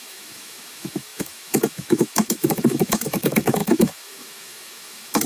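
Typing on a computer keyboard: a few scattered keystrokes, then a quick run of keystrokes for about two seconds, a brief pause, and a second run starting near the end.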